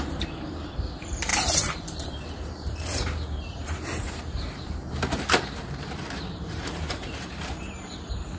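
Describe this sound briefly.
Scattered short crinkles and crunches of a tortilla-chip bag being handled and chips being eaten, over a steady low outdoor hum.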